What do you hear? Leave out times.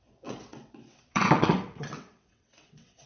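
Hand-tool work at an old wall outlet: small clicks and scrapes of a screwdriver on the outlet and its metal box.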